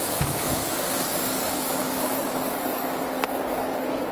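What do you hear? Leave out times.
Electric train passing on the line.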